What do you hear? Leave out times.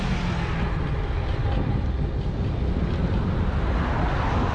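Wind buffeting an action camera's microphone on a moving e-bike, over a steady rumble of tyres on the road.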